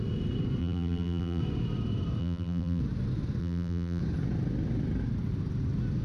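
Engines of a large pack of motorcycles rumbling at low speed in slow, crowded traffic, a loud, steady low rumble.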